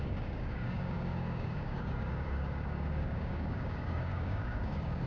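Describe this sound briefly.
Yamaha MT-15's single-cylinder engine through its stock exhaust, running under way.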